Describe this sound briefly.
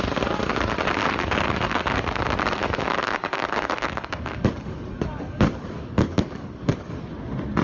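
Water from a splash fountain spraying and hissing close to the microphone.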